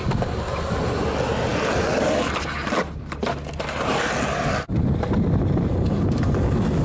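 Skateboard wheels rolling over concrete with a steady grinding rumble, with a few sharp clacks of the board. The sound breaks off abruptly twice, about two and a half and four and a half seconds in, as clips change.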